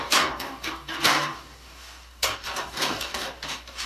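Handsaws being set down on a wooden bench among other saws: two spells of knocking and clattering, steel blades and wooden handles striking the bench and the saws already lying there, the second starting about two seconds in.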